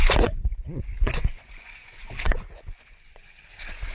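Water rushing and splashing down a plastic water slide during a ride, with a few sharp knocks as the camera's housing bumps against the slide. The water noise drops away for a couple of seconds in the middle, then comes back near the end.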